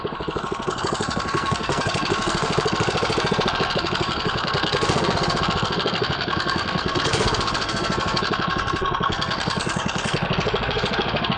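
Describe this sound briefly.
Small 79cc single-cylinder mini bike engine running.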